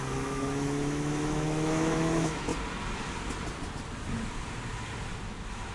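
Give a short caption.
Audi A3 8P's turbocharged TFSI four-cylinder engine accelerating hard, heard from inside the car over steady road noise.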